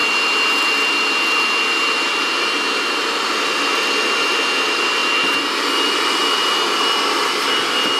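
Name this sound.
carpet cleaner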